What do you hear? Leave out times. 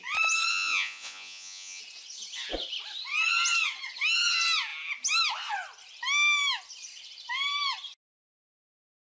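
A monkey calling.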